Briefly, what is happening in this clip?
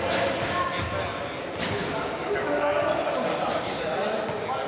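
Small balls bouncing off a sports-hall floor and wall, a few sharp thuds that echo in the large hall, over indistinct voices.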